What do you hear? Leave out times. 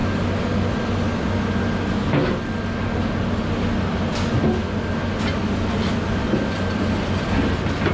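An engine running steadily.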